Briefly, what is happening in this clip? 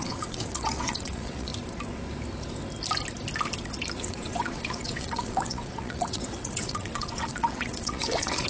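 Water from the taps of a tiled washroom trough dripping and splashing in many irregular drops.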